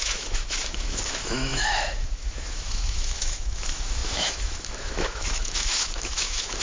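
Footsteps and clothing rustle through dry grass, over a steady low wind rumble on the microphone. A short grunt comes about a second in.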